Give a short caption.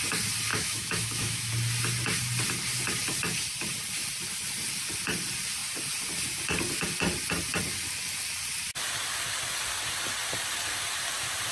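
Chicken chow mein frying in a non-stick pan with a steady sizzle.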